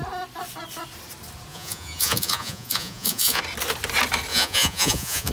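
Scratchy rustling and rubbing against the wooden boards and straw bedding of a chicken coop, a run of quick rough strokes from about two seconds in. A hen clucks softly at the start.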